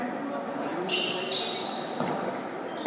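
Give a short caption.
Basketball gym sound during play.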